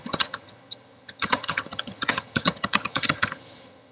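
Typing on a computer keyboard: a few keystrokes, a short pause, then a quick run of keystrokes from about one and a half seconds in until shortly before the end.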